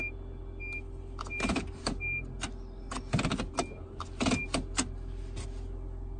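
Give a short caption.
Steady low hum inside a car's cabin.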